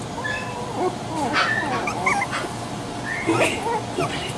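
Miniature schnauzer puppies whimpering and yipping, with short high-pitched whines and a few sharp yips.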